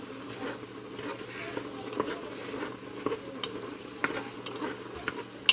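Steamy pot of cauliflower soup cooking on the stove, giving a steady sizzle with many small scattered pops and crackles, while a utensil stirs in the pot.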